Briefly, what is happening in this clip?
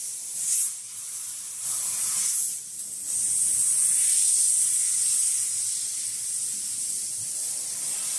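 CNC laser cutter cutting sheet metal: a steady high hiss from the cutting head's assist-gas jet, with several brief, sharp louder bursts at irregular intervals.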